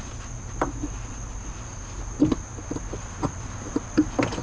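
Hands reconnecting the battery under a Mercedes Sprinter van's driver seat: a few scattered clicks and knocks of the cable and connector, the loudest about halfway through, over a steady high whine.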